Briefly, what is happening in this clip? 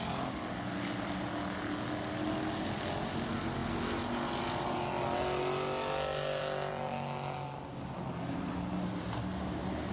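Race car engines running at speed around an oval track. Their pitch rises and falls as the cars come past.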